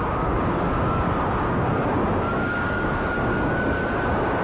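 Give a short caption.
Radio-controlled Canadair CL-415 model's motors and propellers, heard from the onboard camera in low flight.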